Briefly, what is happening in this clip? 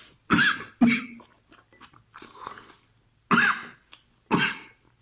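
A man coughing and clearing his throat over and over into his fist, a sharp reaction to a mouthful of sushi heaped with wasabi whose vapours go up his nose.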